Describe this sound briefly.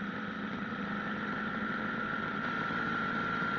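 BMW R1150GS's flat-twin boxer engine running steadily, with a steady high whine over the engine note.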